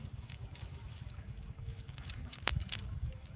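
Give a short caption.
Cast net being handled by hand: the mesh rustling and its row of metal sinkers clicking against each other in scattered, irregular sharp clicks, over a low steady rumble.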